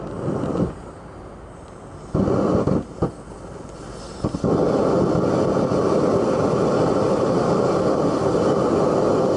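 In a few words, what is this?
gas burner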